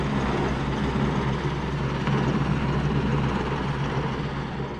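Cormorant search-and-rescue helicopter hovering overhead, its rotor and turbine noise steady and loud, fading near the end.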